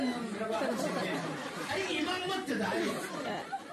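Speech: a man talking into a microphone, with chatter from other voices.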